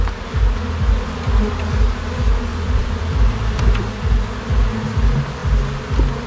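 Honeybees buzzing around an open hive: a steady hum of many bees, over an uneven low rumble.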